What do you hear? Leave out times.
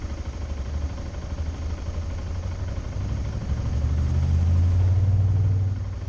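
BMW G 650 GS single-cylinder motorcycle engine idling steadily while stopped in traffic.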